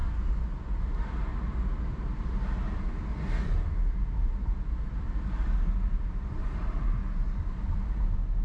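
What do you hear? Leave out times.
Car driving through town streets: a steady low rumble of engine and tyres on the road. A few passing vehicles swell up and fade.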